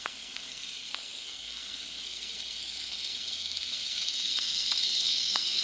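A high hissing drone that swells steadily louder, with a few scattered faint clicks.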